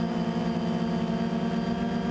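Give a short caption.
Multirotor drone's motors and propellers humming steadily, as picked up by the camera on the drone.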